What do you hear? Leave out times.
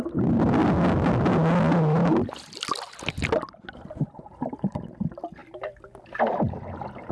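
Water splashing against a phone held at the surface of a swimming pool.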